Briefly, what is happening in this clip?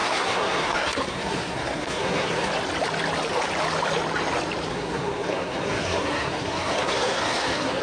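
Small waves washing and lapping against shoreline rocks, rising and falling in swells.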